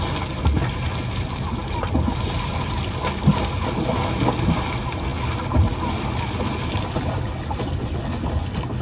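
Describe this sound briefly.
Sea water sloshing and splashing close to the microphone as people swim, over a steady low rumble, with a few short knocks.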